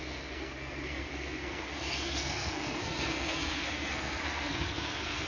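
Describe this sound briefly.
Steady outdoor street noise in the rain: vehicle sound and rain on wet pavement, with a few faint knocks.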